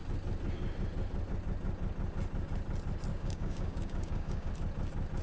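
A fishing boat's engine running steadily with a fast, even low beat, with faint light clicks over it from about halfway through.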